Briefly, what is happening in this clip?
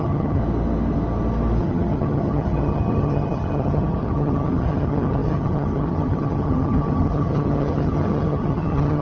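Tokyo Metro Marunouchi Line subway train running between stations, heard from inside the car.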